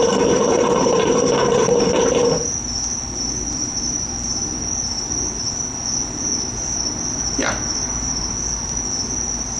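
Hookah water bowl bubbling rapidly as smoke is drawn through the hose, for just under three seconds, then stopping.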